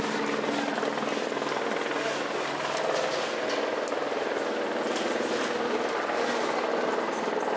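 Helicopter flying nearby, a steady drone under a wash of outdoor noise, with scattered sharp ticks throughout.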